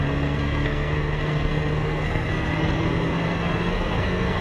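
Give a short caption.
Race car engine at racing speed, heard through an onboard camera.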